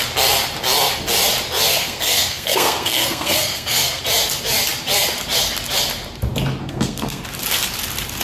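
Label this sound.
spray bottle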